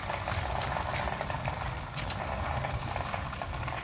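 Small battery-powered DC motor of a homemade drink-can toy aircraft whirring steadily as it spins the rotor, with a low rumble underneath.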